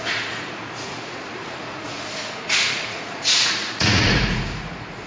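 A series of sharp thuds or knocks, about five, echoing in a bare room. The loudest comes just past the middle.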